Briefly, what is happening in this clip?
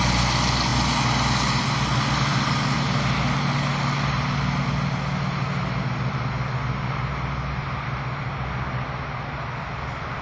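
Breguet 14 biplane's propeller engine at full power on its take-off run.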